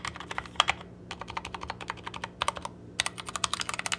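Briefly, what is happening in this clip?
Typing on a Redragon K599 mechanical keyboard with Outemu red linear switches: a quick, uneven clatter of keystrokes broken by a few brief pauses.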